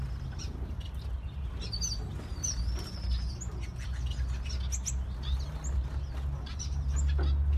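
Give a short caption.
Small aviary finches chirping: scattered short, high calls and quick trills, with the flutter of wings now and then.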